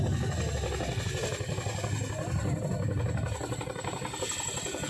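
Boeing CH-47 Chinook tandem-rotor helicopter hovering low, its twin rotors beating in a steady, loud, rapid pulse.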